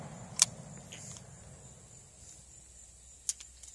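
The echo of a large-bore revolver shot rolling away and fading out, then near quiet with two faint, short clicks, one about half a second in and one near the end, between shots.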